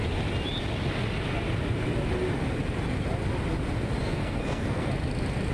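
Steady rushing of a fast, flood-swollen river in spate, loud and even, heaviest in the low end.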